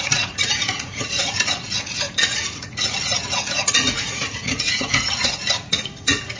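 Wire whisk stirring a thick onion sauce in a metal saucepan, working in flour to keep it from going lumpy. The wires scrape steadily and tap sharply and irregularly against the sides of the pan.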